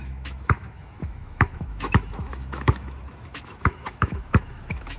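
A basketball being dribbled on a hard court: about eight sharp, irregularly spaced bounces, a few of them in quick succession.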